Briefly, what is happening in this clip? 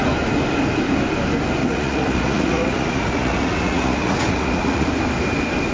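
1960 PCC tram running along the rails.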